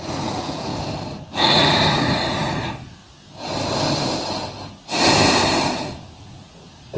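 Yoga instructor breathing slowly and deeply on a cued inhale and exhale, four breath sounds in two full in-and-out cycles, the second and fourth louder than the first and third.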